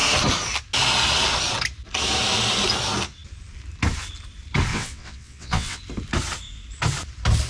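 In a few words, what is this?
cordless drill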